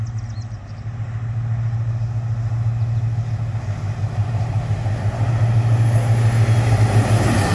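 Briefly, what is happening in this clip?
Diesel train sounding its horn.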